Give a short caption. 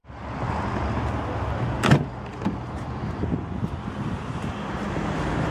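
Clicks and thumps from the pickup's cab fittings being handled.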